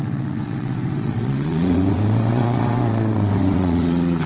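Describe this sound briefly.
Suzuki Katana engine running steadily.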